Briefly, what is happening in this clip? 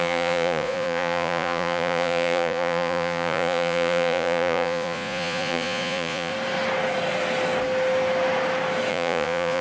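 Hoover Whirlwind bagless cylinder vacuum cleaner running while its floor head is pushed over carpet: a steady motor whine over the rush of air. A few brief knocks break in along the way.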